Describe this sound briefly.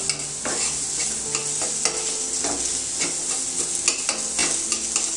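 Beaten eggs sizzling in hot oil in a frying pan while a utensil stirs and breaks them into crumbles, with frequent sharp clicks and scrapes against the pan.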